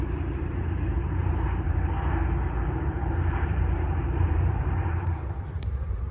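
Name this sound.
train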